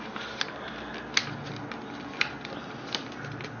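A sheet of A4 paper being folded and creased by hand: four short, sharp paper crackles or taps, roughly a second apart, over a faint steady background hum.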